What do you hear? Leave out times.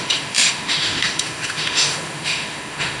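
LEGO pieces being handled: small plastic bricks clicking and rattling as they are picked off a tabletop and pressed onto a base plate, a string of irregular sharp clicks.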